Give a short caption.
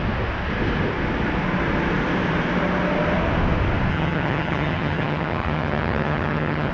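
Wind rumbling on an action camera's microphone during a bicycle ride, over steady tyre, road and city-traffic noise.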